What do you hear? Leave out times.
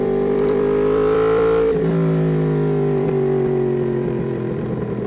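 Yamaha R1 inline-four with an Akrapovic exhaust, riding through the gears.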